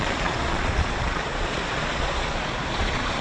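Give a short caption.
Mountain bike rolling over a dirt trail: a steady rush of tyre noise and wind on the microphone.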